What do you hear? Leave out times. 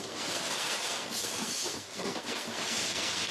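Large cardboard packaging being handled and opened.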